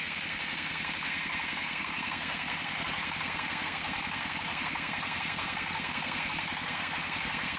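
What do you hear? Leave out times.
Engine-driven bandsaw sawmill running steadily with its throttle up, the engine's fast even beat under a steady high-pitched hum.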